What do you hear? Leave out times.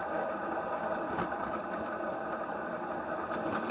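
1/8-scale live steam model of a German Class 23 locomotive running along the track: a steady, rapid mechanical clatter from its running gear and exhaust, with occasional sharp clicks.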